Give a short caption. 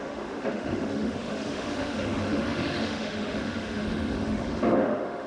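Thunder rolling in a long low rumble.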